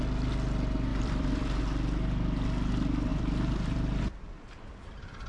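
Dinghy outboard motor running steadily at a constant speed, running well after being stripped and dried out from a flooding. It cuts off suddenly about four seconds in, leaving a quieter background hiss.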